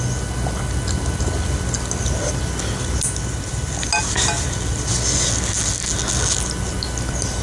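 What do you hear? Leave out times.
Eating sounds.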